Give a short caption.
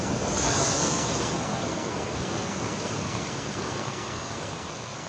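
Sea surf washing against the rocks of a jetty, with wind buffeting the microphone.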